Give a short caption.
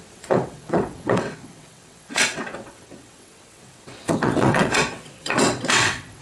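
Hand work on a vehicle in the workshop: scattered clicks, knocks and scraping as tools and metal parts are handled, coming in a few short busy flurries with quiet gaps between.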